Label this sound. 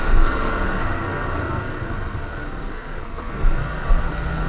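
vehicle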